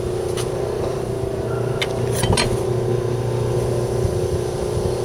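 A steady machine hum with a constant tone, starting abruptly just after the start, with a few light clicks about half a second in and again near two and a half seconds in.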